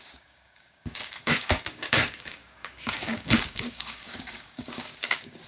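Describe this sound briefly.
Cardboard shipping box opened by hand: a run of knocks and scrapes on the cardboard.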